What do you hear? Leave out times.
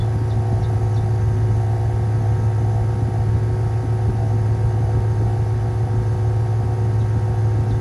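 Black Rat twin-cylinder 12 V portable air compressor running steadily under load, charging a 10-litre air tank from about 90 psi toward 125 psi, with the vehicle's engine idling underneath.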